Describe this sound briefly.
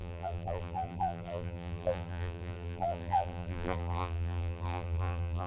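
A boxer dog whining in a quick series of short whimpers, each falling in pitch, over a steady low hum.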